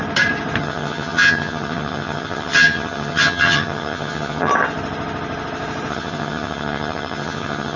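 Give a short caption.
Steel on steel.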